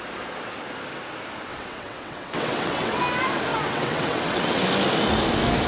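Outdoor city street ambience: a steady wash of background noise. It is faint at first, then steps up suddenly about two seconds in to a louder hiss with distant voices in it.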